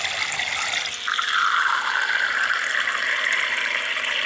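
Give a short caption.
Water trickling and splashing into a small basin, with many scattered drips throughout.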